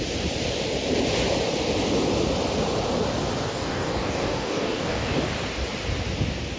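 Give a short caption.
Ocean surf breaking on a beach.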